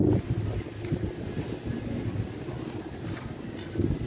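Wind buffeting the microphone: a low, steady rumble, with one brief loud blast just after the start.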